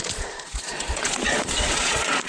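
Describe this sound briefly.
Mountain bike rolling down a dirt forest trail: continuous tyre noise over the ground, with frequent irregular rattles and knocks from the chain and frame as it goes over bumps.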